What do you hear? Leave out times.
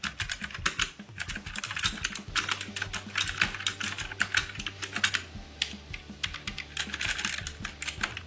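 Typing on an AULA Wind F2058 mechanical keyboard with blue switches: rapid clicky keystrokes in bursts, with short pauses between them.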